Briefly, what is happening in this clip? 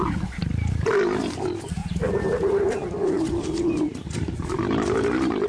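A pair of leopards snarling and growling while mating, in long wavering snarls broken by short pauses.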